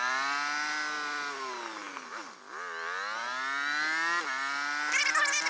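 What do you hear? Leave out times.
Motorcycle engine running on the move.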